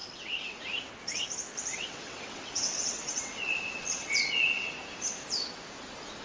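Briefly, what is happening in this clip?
Many small birds chirping and calling, short quick notes overlapping in bursts, over a steady faint background hiss.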